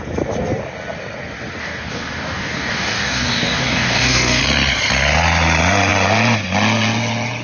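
Dakar rally race truck's diesel engine revving hard as it accelerates past, the engine note building and climbing, broken twice by short dips, then easing as it moves away.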